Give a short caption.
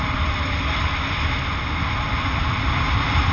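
Wind noise on a hang glider's microphone in flight.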